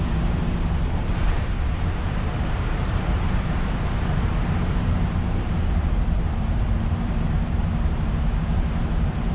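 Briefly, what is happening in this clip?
Isuzu Erga route bus driving on a rain-soaked road, heard from inside the cab: a steady diesel engine hum whose pitch steps up and down with engine speed, over the hiss of tyres on wet pavement.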